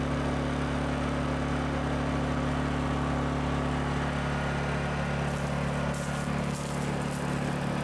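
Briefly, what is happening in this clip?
Honda EU2000i inverter generator's single-cylinder four-stroke engine running steadily.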